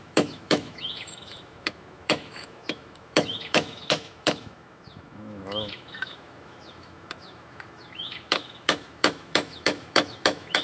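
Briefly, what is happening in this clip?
Hammer striking a steel drift held against the bearing of an excavator final drive hub, driving the bearing out. Sharp metal blows come in irregular groups.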